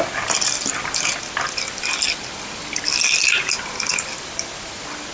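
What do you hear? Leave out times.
Milk tea poured from a pitcher through a funnel into a square bottle: a faint, uneven trickle of liquid with small drips.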